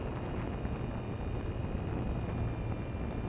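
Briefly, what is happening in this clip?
Radio-controlled model airplane heard from its own onboard camera.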